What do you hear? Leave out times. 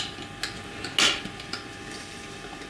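Scattered light clicks and taps of a Triumph Tiger 1050 starter motor's metal end cap being worked by hand onto the motor body.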